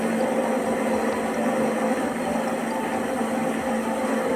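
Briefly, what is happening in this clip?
Electric mixer-grinder (blender) running steadily, blending milk, ice and coffee into cold coffee, with a constant motor hum and churning.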